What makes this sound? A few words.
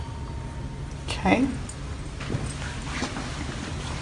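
kitchen utensil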